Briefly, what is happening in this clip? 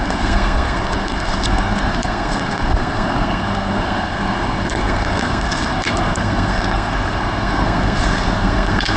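Scattered sharp clicks and taps of small plastic Fevicryl paint jars and their clear plastic case being handled.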